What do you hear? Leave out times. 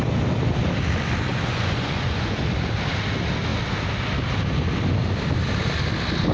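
Engines of a procession of vintage tractors driving past below, a steady mixed engine drone with no single tractor standing out.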